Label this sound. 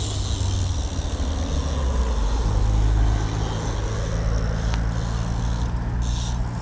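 vehicle engine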